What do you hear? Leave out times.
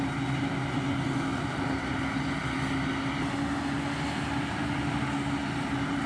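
Claas forage harvester and tractor engines running steadily under load while the harvester chops maize. It is a continuous machine drone with a strong, even hum that dips slightly in pitch and recovers.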